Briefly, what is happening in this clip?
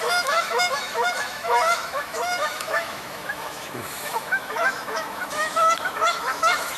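Canada geese honking.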